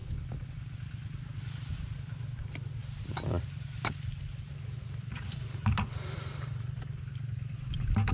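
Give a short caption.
Hand scraping and breaking clods of dry, cracked soil in a dug hole: scattered crunches and knocks.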